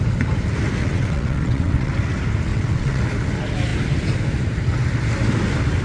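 Wind buffeting the microphone over choppy lake water lapping at the shore, with a low steady drone underneath from an idling boat engine.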